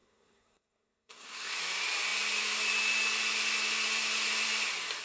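Countertop blender running briefly on lemon juice and sugar: the motor spins up about a second in, runs steady with a high whine, then winds down near the end.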